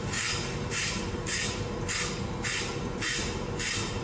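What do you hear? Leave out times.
Carrot being turned by hand against the blade of a stainless steel handheld spiral slicer.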